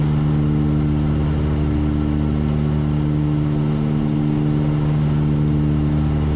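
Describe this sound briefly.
Tecnam twin-engine light aircraft's engines and propellers droning steadily in cruise on approach.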